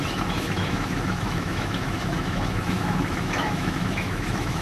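Duck pieces in fermented bean curd sauce sizzling and bubbling in a large aluminium pot, a steady hiss with a few faint pops; the meat has seared firm.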